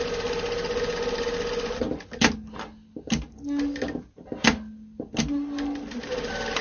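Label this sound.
sewing machine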